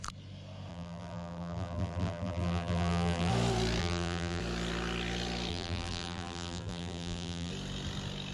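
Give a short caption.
Yamaha Raptor 700R ATV's single-cylinder four-stroke engine running hard as the quad rides past on a dirt road.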